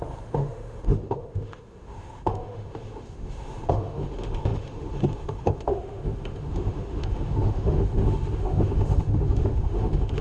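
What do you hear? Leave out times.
Wind rumbling on the microphone of a bike-mounted camera while the bicycle rides over rough dirt and grass, with scattered knocks and rattles from the bumps.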